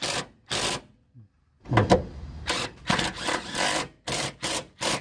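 Socket ratchet on a long extension working an engine mount bolt: a string of about ten short, sharp bursts of clicking, with a pause about half a second in.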